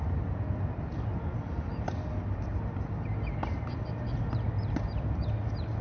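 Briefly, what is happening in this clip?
Tennis balls struck by rackets and bouncing on a hard court during rallies.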